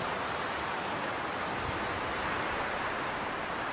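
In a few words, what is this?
noise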